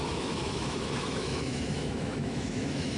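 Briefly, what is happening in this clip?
Steady low rumble of wind buffeting the microphone outdoors.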